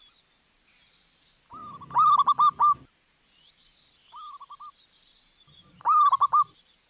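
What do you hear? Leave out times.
Zebra dove (perkutut) cooing.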